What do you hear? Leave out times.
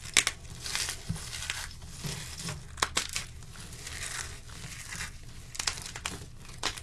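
Blocks of gym chalk and dried dyed cornstarch being broken and crumbled by hand. A steady gritty crunching runs throughout, broken by sharp snaps at irregular moments as chunks crack apart.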